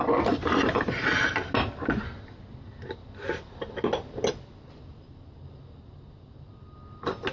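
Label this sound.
vise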